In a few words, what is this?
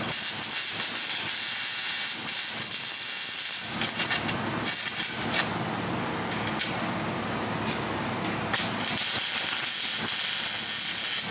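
cutting tool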